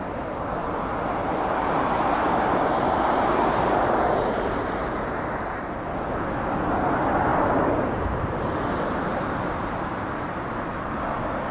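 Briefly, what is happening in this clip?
Cessna Citation Longitude business jet's twin Honeywell HTF7700L turbofans running.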